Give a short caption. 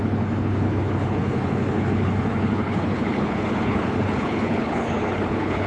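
First Great Western High Speed Train's Mark 3 coaches rolling slowly past along the platform.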